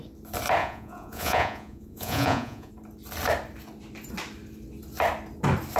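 Kitchen knife chopping vegetables on a cutting board: slow, uneven strokes about once a second, with a few quicker ones near the end.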